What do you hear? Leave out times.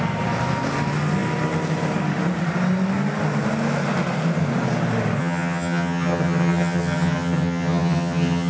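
Several banger racing cars' engines running hard around the oval. Their overlapping engine notes keep rising and falling as the cars accelerate and ease off.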